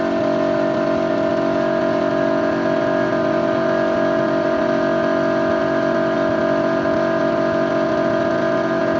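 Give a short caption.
Air compressor for a paint spray gun running steadily: a constant mechanical drone with a strong mid-pitched hum.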